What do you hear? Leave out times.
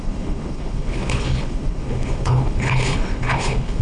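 Kitchen knife slicing and chopping tomatoes on a wooden cutting board: a run of irregular soft cuts, with the blade tapping the board, and a few sharper, louder knocks among them.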